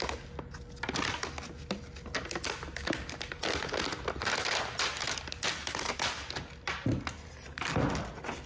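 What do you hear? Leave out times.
Blue PVC shrink wrap being cut and torn off an 18650 lithium-ion battery pack. Scattered clicks and crackles come first.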